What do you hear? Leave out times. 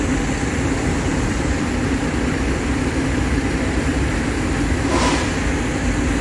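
Mercedes-Benz Citaro city bus's diesel engine running steadily as the bus creeps forward.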